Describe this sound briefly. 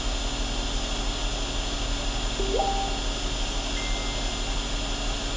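Hot air rework station blowing steadily while solder and underfill are cleaned from under a removed chip, a continuous airy hiss over a low electrical hum.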